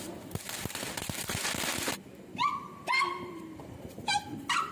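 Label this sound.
firecracker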